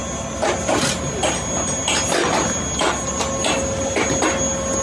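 Steel shovel scraping up lumps of coal off a concrete floor and tipping them into a metal basin: irregular clattering knocks, about two to three a second, over a faint steady tone.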